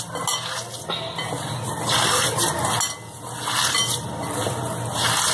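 Hand mixing and kneading a moist fish-and-potato mixture in a glass bowl: soft handling noise, with two sharp clicks against the glass, about half a second in and again halfway through.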